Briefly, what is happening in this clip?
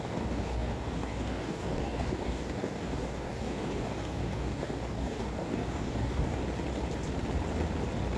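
Steady typhoon rain falling on a concrete path, wet leaves and garden plants: a continuous, even hiss of rain.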